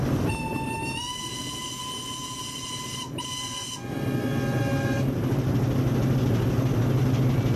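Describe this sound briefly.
Steady running and road noise with a low hum.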